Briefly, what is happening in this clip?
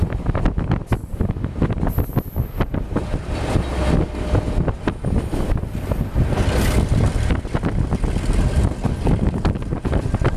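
Passenger train running along the track, heard from on board: a steady low rumble and rattle of the wheels on the rails, with wind noise on the microphone.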